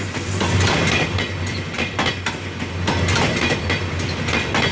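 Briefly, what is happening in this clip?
New Bangladesh Railway intercity passenger coaches, built by PT INKA, rolling past close by, their steel wheels clattering over the rail joints.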